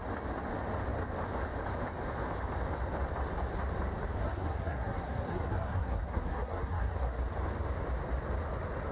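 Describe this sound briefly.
Freight cars rolling past: a loud, steady rumble of steel wheels on rail, with clickety-clack over the rail joints.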